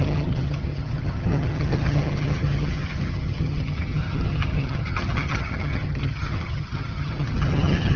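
Wind buffeting the microphone of a camera on a mountain bike descending a downhill trail at speed, with the tyres rolling over gravel and short rattles and clicks from the bike over the rough ground.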